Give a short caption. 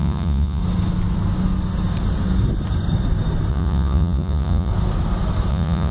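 Engine running at a steady idle: an even, unbroken low drone with rumble beneath it.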